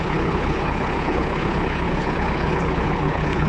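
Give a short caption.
Valmet tractor's diesel engine running at a steady speed while it drives the front loader's hydraulics to tilt a bag tipper.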